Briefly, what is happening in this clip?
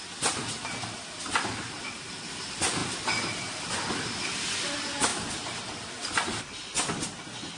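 Fully automatic servo-driven bottle screen printing machine running.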